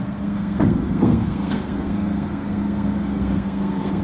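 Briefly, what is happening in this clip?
New Holland LX665 Turbo skid steer loader's turbo diesel engine running steadily, with a few sharp knocks from the loader arms and bucket being worked.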